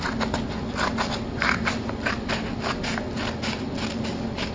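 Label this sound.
hand handling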